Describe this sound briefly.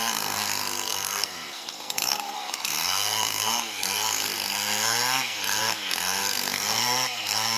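Stihl MS 070 two-stroke chainsaw ripping lengthwise through a jackfruit log.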